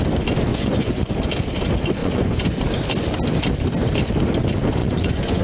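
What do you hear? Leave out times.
Hoofbeats of a harness horse on a dirt track, heard from a sulky-mounted camera, under a steady low rumble of wind and movement on the microphone.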